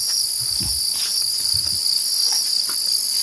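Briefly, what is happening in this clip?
Night insects, crickets, trilling steadily in a high, continuous chorus.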